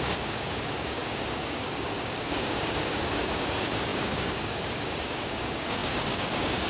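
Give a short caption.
Kaminari-daki waterfall's roar, heard close up from behind the falling curtain of water: loud, steady rushing of water crashing onto rock. The loudness jumps up or down abruptly a few times.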